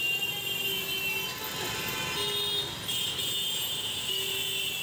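Jammed city road traffic: a steady din of engines and tyres, with vehicle horns tooting several times.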